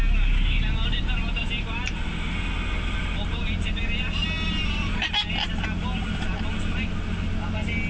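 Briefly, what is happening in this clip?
Engine and road noise from a moving car, heard from inside the cabin as a steady low rumble, with indistinct voices over it.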